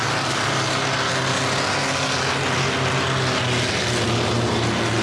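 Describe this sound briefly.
Swamp buggy race engines running hard as the buggies plow through the water, over a wash of noise.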